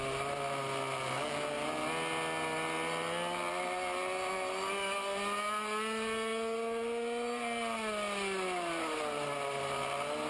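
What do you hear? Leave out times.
Minimoto's small two-stroke engine at racing speed, heard from on board. Its pitch climbs as the throttle is held open and drops away when the rider backs off for corners, over and over.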